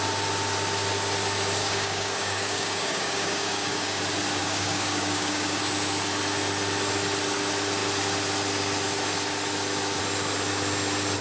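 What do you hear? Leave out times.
Denver Krea CNC glass machining centre running, its spindle at 6000 rpm milling a glass plate under a spray of coolant water: a loud, steady mechanical hum with hiss.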